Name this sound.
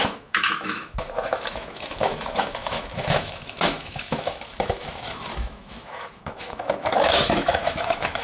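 plastic wrap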